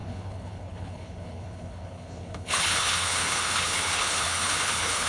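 Power drill turning a receiver lapping tool against the face of an AR-15 upper receiver. A steady low hum jumps suddenly, about two and a half seconds in, to a much louder, steady whir.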